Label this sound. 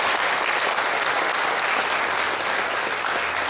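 applause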